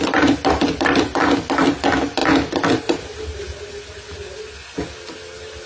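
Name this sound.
clicking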